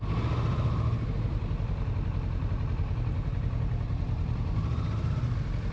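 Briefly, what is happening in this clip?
Motorcycle engine, a Kawasaki Versys 650 parallel twin, running steadily and heard close to the bike.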